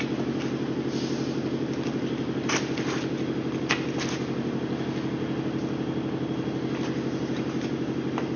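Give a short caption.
Steady mechanical hum from a shop machine, with a slight even pulsing, and a few faint clicks and taps of tools being handled.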